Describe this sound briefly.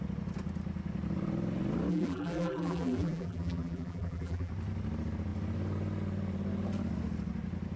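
Polaris RZR side-by-side engine revving up and falling back in repeated throttle blips as it crawls over rocks, with steadier running in between. Scattered knocks and clatter from the rocks underneath.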